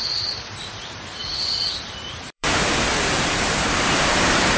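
Small birds chirping a few times over a faint low rumble. About two and a half seconds in, this cuts to a much louder, steady rush of heavy storm rain and gusting wind.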